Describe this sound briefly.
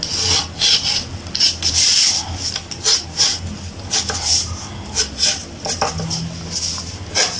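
Wooden pencil scratching on paper in short, irregular strokes as a drawing is sketched. A faint steady low hum runs underneath.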